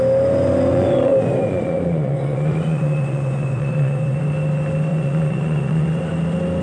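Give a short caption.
Bus engine heard from inside the passenger cabin while under way.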